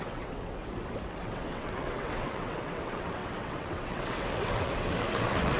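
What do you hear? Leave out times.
Small sea waves washing onto a sandy beach in a steady hiss.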